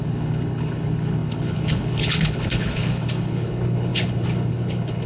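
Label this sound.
microwave oven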